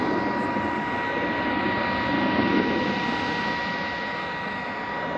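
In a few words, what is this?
jet engine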